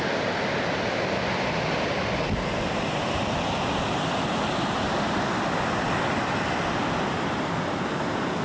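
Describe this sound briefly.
Pacific Ocean surf breaking and washing up the beach, a steady rushing, with wind rumbling on the microphone.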